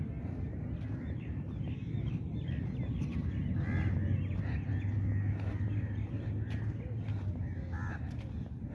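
Crows cawing, with two clear single caws about three and a half and seven and a half seconds in, over a steady low rumble.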